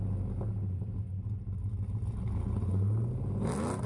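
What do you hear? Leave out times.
Chevrolet Avalanche V8 with a Tick Performance stage 4 TorqueMAX truck cam, headers, X-pipe and dual Flowmaster-style mufflers, idling with a slight choppy lope.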